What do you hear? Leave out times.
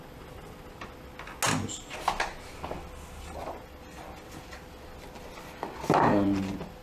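Large sheets of card and mat board being handled on a wooden table: a few light clicks and rustles.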